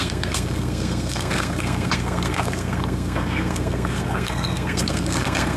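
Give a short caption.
Water sloshing and lapping in short, irregular splashes over a steady low hum.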